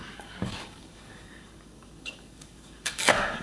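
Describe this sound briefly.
Chef's knife being forced through a raw butternut squash on a wooden cutting board.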